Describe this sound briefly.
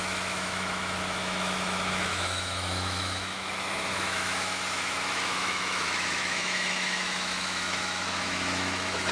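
Diesel engine of a John Deere 9200 four-wheel-drive tractor running steadily under load as it pushes and packs chopped grass silage with a front blade.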